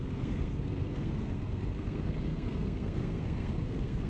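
Motorcycle riding at road speed, heard from a camera mounted on the bike: steady wind rush and engine and road noise, heaviest in the low range.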